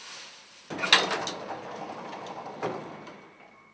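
Old passenger lift's sliding doors opening: a sudden loud clack about a second in, then a rattling slide with a second knock, dying away near the end.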